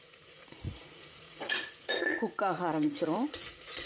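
A steel ladle stirs sliced small onions frying in oil in a stainless-steel pressure cooker, with a light sizzle. About halfway through, the ladle scrapes and clinks a few times against the pot, followed by a short voiced hum.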